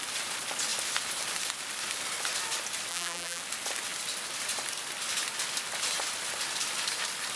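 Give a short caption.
Hail storm: a steady, dense patter of hailstones striking rock and surfaces, thousands of small crackling hits blending into a continuous hiss.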